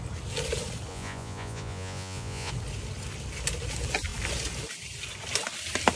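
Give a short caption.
Handling noise: scattered irregular clicks and rustles over a low rumble, as the camera is moved and fixed in place.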